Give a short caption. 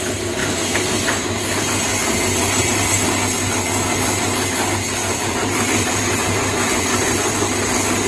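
Portable drum concrete mixer running, a steady mechanical drone.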